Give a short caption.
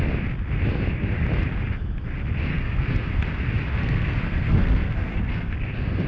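Wind buffeting the camera's microphone while descending fast on a packed ski run, with a steady scraping hiss of edges over the snow that breaks off briefly a few times, as at turns.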